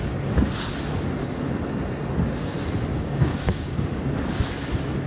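Ballistic 6M RIB running at high speed: a steady outboard engine drone under rushing wind noise on the microphone, with a few short knocks as the hull hits the waves.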